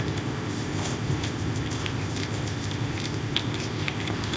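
Cat chewing a piece of raw pork: scattered, irregular small clicks and crunches of its teeth working the meat, over a steady low hum.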